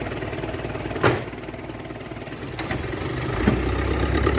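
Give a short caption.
Old dump truck's diesel engine running steadily, with three sharp knocks along the way.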